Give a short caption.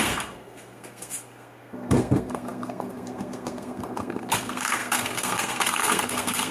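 Typing on a computer keyboard, in several bursts of rapid key clicks with single sharp clicks between them.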